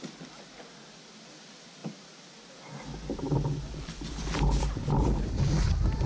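Rumbling handling noise on a body-worn camera's microphone as the wearer moves, starting about two and a half seconds in and growing loud, with a few sharp clicks mixed in. Before it there are only faint clicks and one sharp pop.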